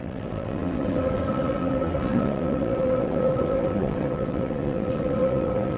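Interior of a 1960s SIG/Brown Boveri electric railcar on the move: a steady running rumble with a steady whine over it, getting somewhat louder about half a second in.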